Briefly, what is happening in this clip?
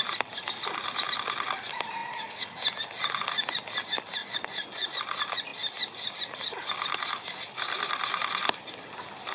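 Banded woodpecker nestling begging from the nest hole.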